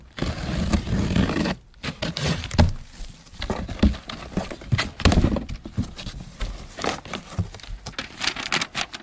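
A cardboard box being opened by hand: strapping and flaps scraping and tearing, then plastic wrapping and a paper instruction sheet crinkling, with scattered knocks.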